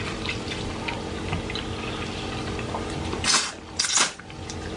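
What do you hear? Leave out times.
Close-up wet eating sounds: chewing and lip-smacking over roast chicken and instant ramen noodles.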